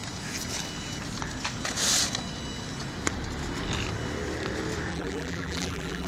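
Small four-wheeled robotic trolley rolling over concrete paving, with scattered clicks and knocks from the cart and a brief rustling burst about two seconds in.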